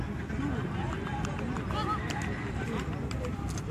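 Distant, indistinct voices of several people over steady outdoor background noise.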